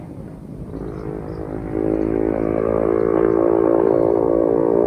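A steady, pitched engine drone that grows louder about two seconds in and holds.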